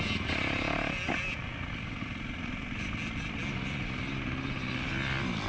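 Yamaha YZ250F four-stroke single-cylinder dirt bike engine running steadily at idle.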